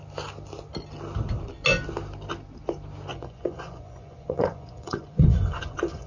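Chewing a bite of sugar-coated twisted doughnut (kkwabaegi), with small soft mouth clicks. About one and a half seconds in, a metal fork clinks sharply on the plate, and a low thump comes about five seconds in.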